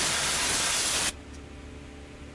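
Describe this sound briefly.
Pressure washer lance blasting a high-pressure water jet onto sandstone paving, a steady hiss of spray.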